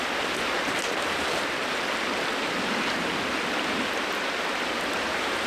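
Steady rush of a river flowing over rocks, with a few faint clicks near the start.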